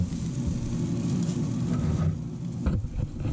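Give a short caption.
A Traeger pellet grill's lid lifted open.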